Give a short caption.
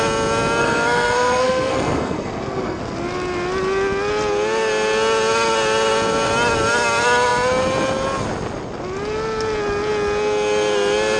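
Micro sprint car's Yamaha R6 inline-four motorcycle engine at racing speed, heard onboard: the engine note climbs as the car accelerates down each straight.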